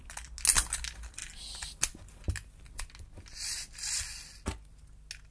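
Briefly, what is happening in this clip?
Small plastic LEGO Technic parts being handled and fitted together: a bushing pushed onto a black axle and a blue Technic frame pressed against other bricks.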